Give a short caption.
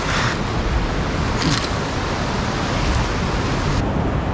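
Ocean surf surging and breaking against the rocks at the foot of the sea cliff, a steady wash of noise with wind rumbling on the microphone.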